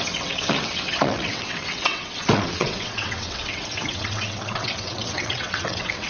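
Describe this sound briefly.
Pork hock deep-frying in a pan of hot oil.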